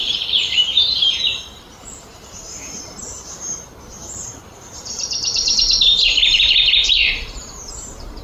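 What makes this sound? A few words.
bird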